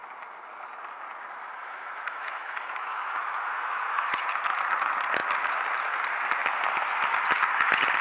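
N gauge model train rolling along the track, heard from a camera riding on it: a steady rattling hiss of wheels on rail that grows louder, with sharp clicks from about halfway through as it runs over the points.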